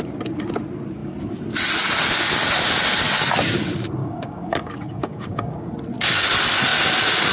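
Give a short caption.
Cordless angle grinder fitted with a chainsaw-bar attachment, running in bursts as it saws through branch wood. Two short bursts.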